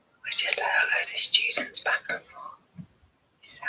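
A woman whispering: a run of words in the first half, then a short whispered burst near the end.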